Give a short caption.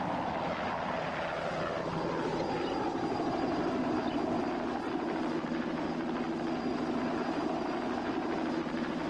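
Helicopter engine and rotor running steadily.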